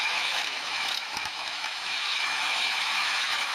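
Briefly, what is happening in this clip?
H0 model train running along the track, heard from the camera riding on it: a steady rushing rattle.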